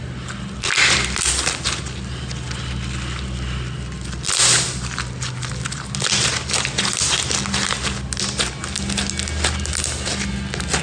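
Hands squishing, stretching and pressing clear slime packed with small foam beads, making sticky pops and crackles. A few loud snaps come about half a second in and again near the halfway point, then a run of smaller crackles.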